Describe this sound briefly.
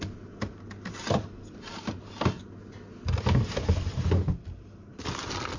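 Rummaging in an open refrigerator: scattered knocks, clinks and crinkling of plastic as packages are moved on the shelves and in the crisper drawer, over a low steady hum.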